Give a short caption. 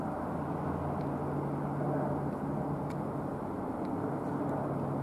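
Twin turboprop engines of a LET L-410 Turbolet droning steadily with a low hum as it flies past on approach to land.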